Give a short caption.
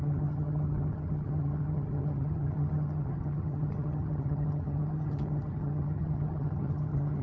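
Steady cabin noise inside a Boeing 747-8 Intercontinental airliner.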